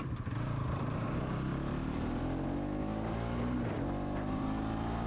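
Motorcycle engine under the rider, heard through a helmet-mounted action camera's built-in mic. The engine note climbs steadily in pitch as the bike accelerates along the path.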